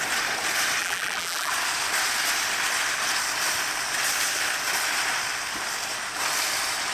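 Steady frying sizzle from vegetables and spices cooking in a pan as the Hakka noodles go in.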